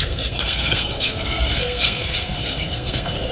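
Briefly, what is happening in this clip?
Someone eating cup noodles with a plastic fork: faint small clicks and scrapes of the fork in the cup and mouth noises.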